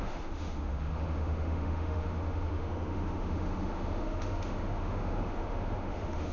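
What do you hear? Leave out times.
Volvo FH12 480 truck's diesel engine pulling a heavy low-loader, heard from inside the cab. The engine note climbs steadily as the truck accelerates.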